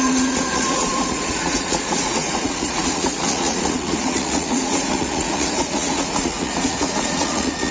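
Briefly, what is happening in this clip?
Indian Railways express passenger coaches passing close by at speed: a loud, steady rumble with the wheels clattering over the rail joints.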